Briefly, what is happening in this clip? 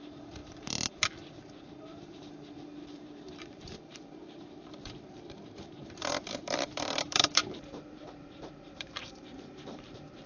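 Workshop handling noises: scattered clicks, taps and metallic clinks of small parts and tools being picked up and set down.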